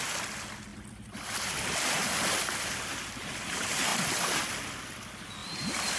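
Sea water rushing and splashing along a sailing yacht's hull as dolphins surface beside it, with wind buffeting the microphone. The level swells a couple of times with louder splashes.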